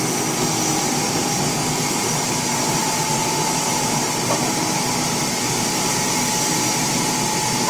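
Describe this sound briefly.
Belgian NMBS AM62 classic electric multiple unit running at speed, heard from inside the driver's cab: a steady rumble of the running gear on the rails under a motor whine that rises slowly in pitch as the train gathers speed.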